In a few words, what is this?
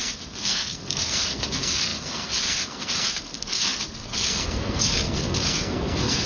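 footsteps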